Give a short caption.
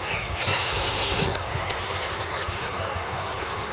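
Outdoor ambience under a storm sky: a low rumble of wind with scattered bird chirps.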